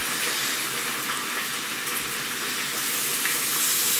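Steady sizzling of potatoes frying in oil in a pan, with a single small click at the start.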